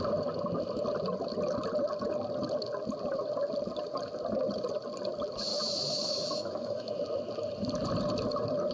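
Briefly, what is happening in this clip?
Scuba diver breathing through a regulator underwater.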